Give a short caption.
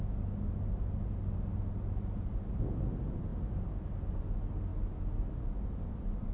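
BMW F90 M5's twin-turbo V8 through a Capristo valved exhaust with the valves open, cruising at steady throttle with a low, steady drone and road rumble.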